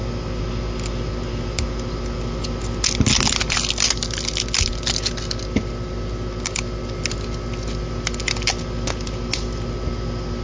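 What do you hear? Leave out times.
Plastic mystery-toy capsule handled and its sticker seals peeled open: scattered clicks and crinkles of plastic and tape.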